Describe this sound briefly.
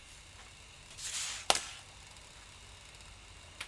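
Laptop LCD panel parts being handled on a metal workbench: two brief scraping rustles.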